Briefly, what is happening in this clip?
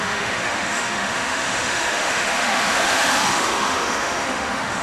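A short countdown whoosh.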